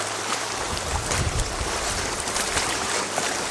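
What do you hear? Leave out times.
Wind blowing on the microphone over the steady wash of choppy sea and waves.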